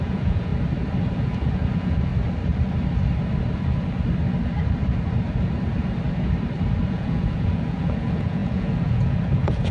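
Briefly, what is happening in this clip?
Cabin noise inside an Airbus A380 on landing approach: the steady low rumble of the engines and airflow, with a faint steady whine.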